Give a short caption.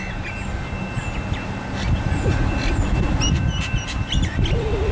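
Small birds chirping in many short calls over the low rumble of a Metro Trains Melbourne suburban electric train approaching.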